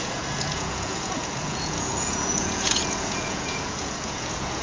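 City transit bus running as it drives into the terminal, a steady engine and road noise, with a sharp click about two and a half seconds in.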